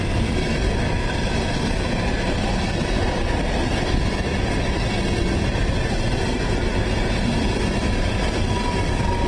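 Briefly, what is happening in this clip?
Empty CSX coal cars rolling past at close range: a steady, unbroken rolling noise of steel wheels on the rails.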